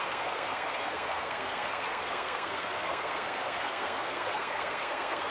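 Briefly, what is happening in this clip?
Shallow woodland stream running over stones and around fallen logs: a steady, even rush of water.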